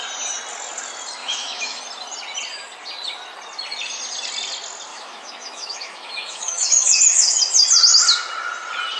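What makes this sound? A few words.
bird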